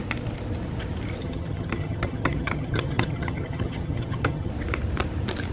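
A cat chewing a dried cod skin: irregular crisp crunching clicks, several a second, as its teeth bite into the dried fish skin.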